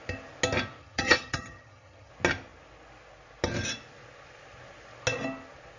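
Metal spoon knocking and scraping against a cast-iron skillet while stirring sautéing greens: about seven irregular clanks with short ringing clinks.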